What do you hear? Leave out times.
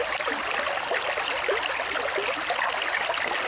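Shallow stream running over rocks.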